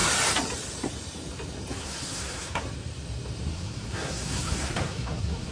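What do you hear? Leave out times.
Steam locomotive 434.2186 rolling slowly past.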